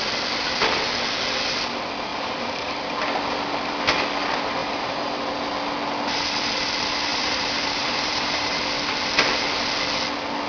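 VFS7300A vertical packaging machine running as it forms box-type flour bags: a steady mechanical hum, a high hiss that stops about a second in, returns midway and stops again near the end, and three sharp clacks a few seconds apart.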